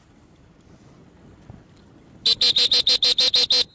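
A rapid series of about ten short, identical pitched beeps, just over a second long, about two and a half seconds in.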